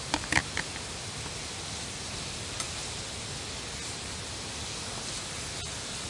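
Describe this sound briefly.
Thin-sliced beef brisket sizzling in a cast-iron frying pan, a steady hiss.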